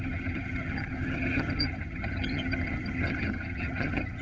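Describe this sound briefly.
ATV engine running steadily at trail-riding speed, with no marked revving or change in pace.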